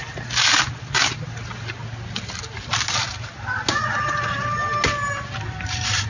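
A rooster crowing once: one long held call about three and a half seconds in, lasting about two seconds. Around it come short rustles and a few sharp clicks.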